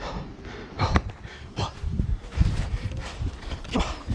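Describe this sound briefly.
Irregular splashing and sloshing of muddy river water as a sheep stuck in the mud struggles while being held and pulled, with several heavy low thumps and knocks.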